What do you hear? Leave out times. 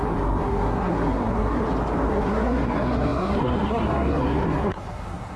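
Outdoor ambience.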